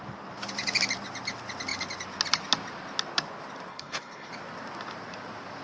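Mourning doves flying by, their wings making a rapid, pulsing twittering whistle for about a second and a half, followed by a few sharp taps.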